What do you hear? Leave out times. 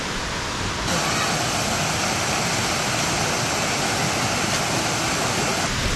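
Steady rushing of flowing water from a stream or cascade, an even hiss.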